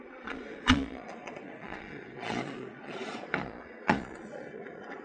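Door of a front-loading washing machine or tumble dryer swung shut, closing with a sharp thunk about half a second in, followed by two lighter knocks a few seconds later.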